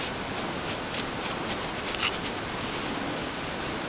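A cat's teeth chewing on the bristles of a manual toothbrush: a string of faint, quick, crisp scratches that stops about three seconds in.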